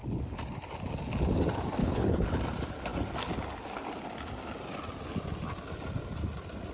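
Small plastic wheels of a toddler's balance bike rumbling over a concrete path, with the hurried footsteps of someone following on foot.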